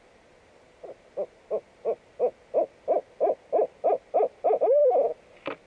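Barred owl hooting: a rapid, even series of about a dozen hoots, roughly three a second and growing louder, ending in a drawn-out gliding hoot. A single short sharp note follows just after.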